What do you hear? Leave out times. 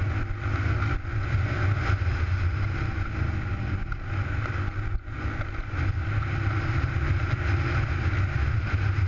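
Suzuki DR200's single-cylinder four-stroke engine running steadily as the dirt bike is ridden over a rough trail.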